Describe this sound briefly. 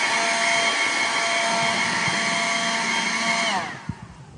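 Cordless electric leaf blower running with a steady whine.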